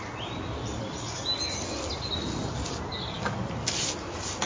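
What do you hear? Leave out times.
Chef's knife cutting grilled romaine lettuce hearts into strips on an end-grain wooden cutting board.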